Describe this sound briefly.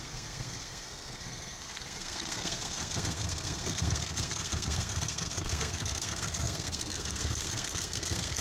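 Automatic car wash water jets spraying the windshield and body of the cab, heard from inside the vehicle as a steady rushing, pattering noise.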